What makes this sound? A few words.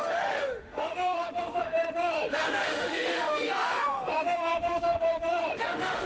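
crowd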